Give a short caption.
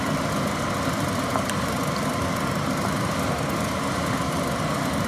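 A steady motor-like hum.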